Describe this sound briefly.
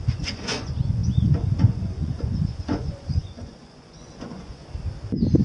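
Outdoor barbecue tending.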